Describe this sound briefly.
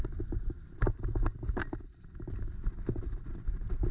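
Graziella bike clattering and bumping at speed down a rough, muddy dirt trail.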